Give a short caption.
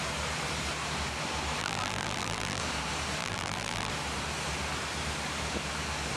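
Loud, steady rush of high-volume water flow from big-flow fire pumps and monitor streams, with a low hum underneath, starting abruptly just as the audio begins.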